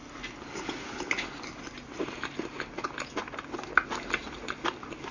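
Close-miked chewing of a mouthful of chocolate cherry cream cake, topped with chocolate shavings: soft, wet mouth sounds with small irregular clicks, several a second.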